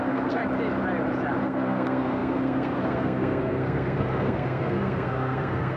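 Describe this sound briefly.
Motorboat engine running steadily with the boat underway, a low even hum with wind noise.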